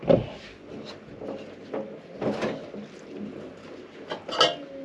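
Kitchenware being handled: a knock as a glass pot lid is set down on the worktop, then a few clinks and clatters of a stainless steel pot and sieve, the last one ringing briefly.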